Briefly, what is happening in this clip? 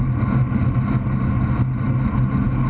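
Steady wind rumble and tyre-on-tarmac road noise picked up by a bicycle-mounted action camera while riding along a lane.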